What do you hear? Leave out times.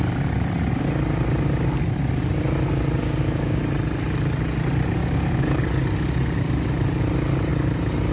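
ATV (quad bike) engines running steadily while riding a dirt trail, the pitch shifting a little now and then.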